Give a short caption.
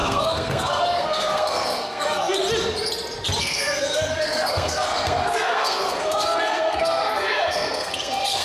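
Basketball game play in a gymnasium: the ball bouncing on the wooden floor among many short knocks, under steady talk and calls from players and spectators, all echoing in the hall.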